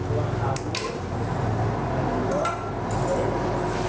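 A few short metallic clinks and clicks as small tools and parts are handled on a workbench, over a steady low hum.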